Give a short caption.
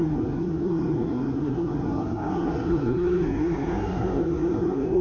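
Racing motorcycle engine at high revs.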